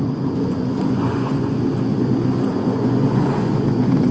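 A small boat motor running steadily at one even pitch, under a light hiss of wind on the microphone.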